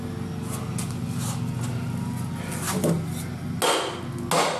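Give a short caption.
Ball-peen hammer blows on the rust-seized roller of an old Ajax floor jack, struck to free it. There are two single sharp metal strikes.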